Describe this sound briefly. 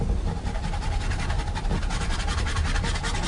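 Paintbrush scrubbing acrylic paint back and forth on canvas.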